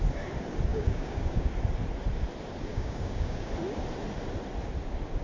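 Sea surf breaking on a shell-and-pebble beach, with wind buffeting the microphone in low gusts.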